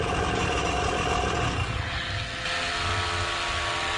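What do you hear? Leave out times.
Vittorazi Moster two-stroke paramotor engine running with its propeller turning, a fast, pulsing chug.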